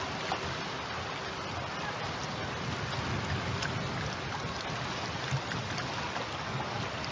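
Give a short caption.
Steady rushing noise of wind on a Video 8 camcorder's microphone and water washing along a passing Great Lakes freighter's hull.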